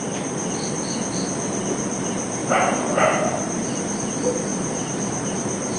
Unnamed Road, Fatrade, Cavelossim, Goa, India - 22 Sleepless tropics
Sleepless night recordings - dogs barking, cicadas etc...